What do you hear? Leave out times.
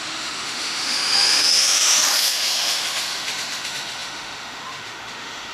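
Traxxas Slash 4x4 RC car making a high-speed pass.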